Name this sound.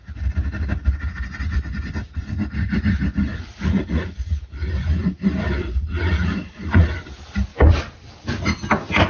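wax rubbing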